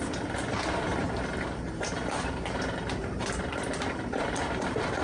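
Thick corn-flour porridge boiling in a pot and stirred with a wooden spoon, giving scattered soft knocks and pops.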